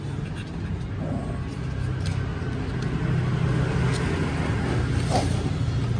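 A steady low engine hum, like a motor vehicle running, growing somewhat louder through the middle, with a few faint clicks over it.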